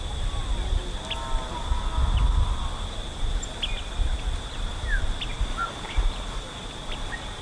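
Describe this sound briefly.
Outdoor bird-and-insect ambience: a steady high insect drone runs throughout.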